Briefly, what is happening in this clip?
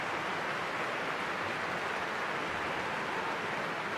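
Large concert-hall audience applauding steadily, a dense even clapping.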